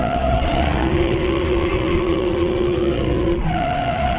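Ford Mustang police car drifting, its tyres squealing in two stretches, at the start and again from about three and a half seconds in. The engine is held at high revs in between, then its note falls away as the second squeal begins.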